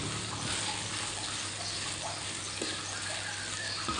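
Garlic, coriander root, chilies and crushed black peppercorns sizzling in hot oil in a pan while they fry until fragrant, with a steady low hum underneath and two light knocks about three and four seconds in.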